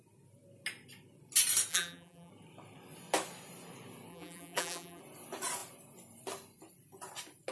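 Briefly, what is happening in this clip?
A metal spoon stirring spiced onion-tomato masala in a nonstick frying pan, scraping and knocking against the pan. After a quieter start with a single click.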